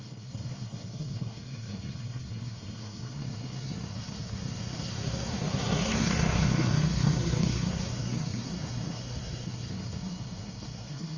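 A motor vehicle passes by, swelling to its loudest about six and a half seconds in and then fading away, over a steady high-pitched insect drone.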